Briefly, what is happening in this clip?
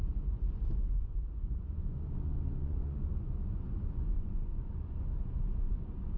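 Car driving on a highway: a steady low rumble of engine and tyre noise.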